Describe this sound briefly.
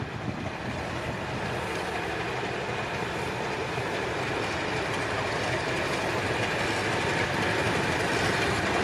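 British Rail Class 31 diesel-electric locomotive under power, its engine working along with wheels running on the rails.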